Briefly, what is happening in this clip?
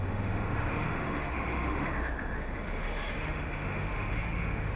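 Steady vehicle rumble of road traffic, with wind buffeting the microphone.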